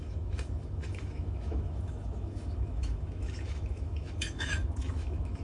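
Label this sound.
cutlery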